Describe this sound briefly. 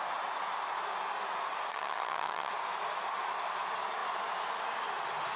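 Steady murmur of a large stadium crowd, without cheering or announcements.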